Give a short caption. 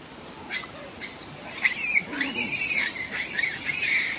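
Monkeys calling.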